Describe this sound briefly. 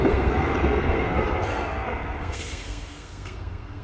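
Articulated electric tram running past on street rails and pulling away.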